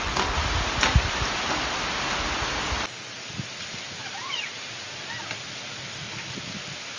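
Steady rain with dull thuds of a long-handled digging tool striking wet soil. About two and a half seconds in, the sound drops abruptly to quieter rain. A short animal call rises and falls near the middle.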